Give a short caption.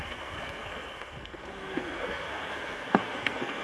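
River water rushing and sloshing around a paddled canoe.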